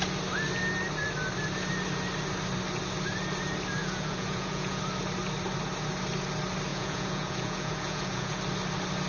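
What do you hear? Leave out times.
Crane engine running steadily while a wall panel hangs from its slings.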